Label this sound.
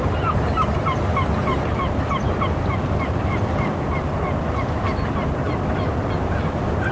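bird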